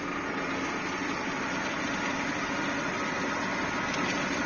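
Shimizu jet water pump running steadily just after start-up, its motor humming and water moving through the PVC outlet pipe as the pressure builds; the sound grows slightly louder toward the end.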